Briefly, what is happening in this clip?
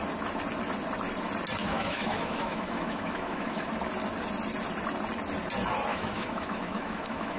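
Large aluminium pot of eggplant cubes at a rolling boil in salted vinegar brine, bubbling steadily.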